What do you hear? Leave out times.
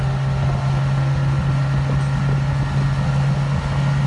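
Small river boat's outboard motor running steadily under way, a constant low engine hum with water rushing past and wind buffeting the microphone.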